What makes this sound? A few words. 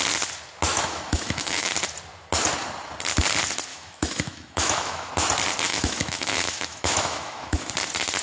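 fireworks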